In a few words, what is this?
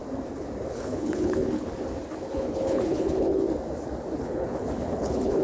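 pigeon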